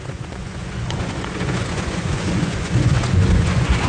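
A low rumbling noise with a hiss over it and a few faint ticks, growing louder in the second half.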